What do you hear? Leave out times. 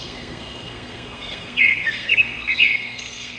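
Small birds chirping.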